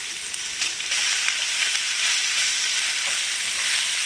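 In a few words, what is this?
frying pan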